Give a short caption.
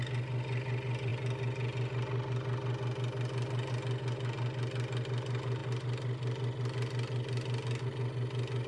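Hegner Multicut 2S scroll saw running steadily, a low hum with a fast, even pulse from the reciprocating blade.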